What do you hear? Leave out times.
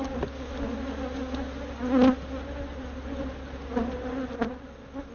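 Honeybees buzzing around opened hives, a dense steady hum of many wingbeats with individual bees swelling louder as they fly close past. Scattered clunks of wooden hive boxes and frames being handled sound through it.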